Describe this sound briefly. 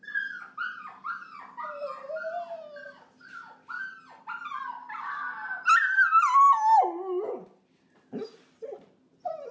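German Shepherd howling in two long bouts of wavering calls that slide up and down in pitch.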